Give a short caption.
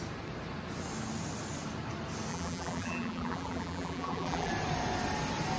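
Steady hum and rumble from a Kintetsu Urban Liner Plus electric express train beside a station platform, mixed with platform ambience.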